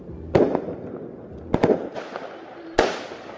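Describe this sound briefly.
Aerial fireworks bursting.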